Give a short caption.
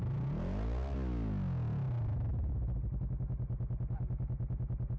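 2012 Kawasaki ER-6n's 649 cc parallel-twin engine through a full-system Akrapovic exhaust, loud at idle and blipped on the throttle.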